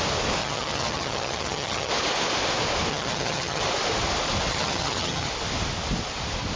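Cascada Paccha, a tall waterfall, pouring into its rocky pool: a steady, even rush of falling water, with wind buffeting the microphone.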